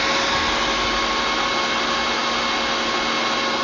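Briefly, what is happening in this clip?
Resanta SAI-280 welding inverter running after power-up, its cooling fan blowing steadily with a faint steady whine under it. The unit has started normally on its newly replaced power transistors.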